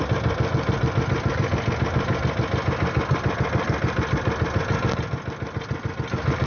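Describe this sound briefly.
Boat engine of a motorized outrigger boat running under way, with a fast, even chugging beat.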